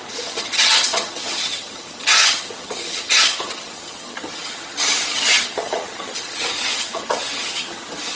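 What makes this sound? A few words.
rubbing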